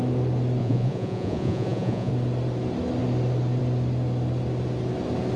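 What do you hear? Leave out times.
Beechcraft Baron's twin piston engines and propellers droning steadily in flight, heard inside the cabin.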